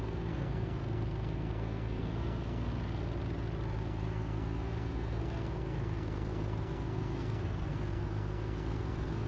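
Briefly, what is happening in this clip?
Green Climber LV600 tracked slope mower's Kohler engine running steadily under load as its forestry mulching head works into a tree stump and brush.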